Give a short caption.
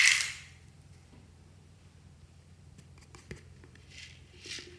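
Slime add-ins being shaken, tapped and poured from small plastic bottles and containers into glass dishes.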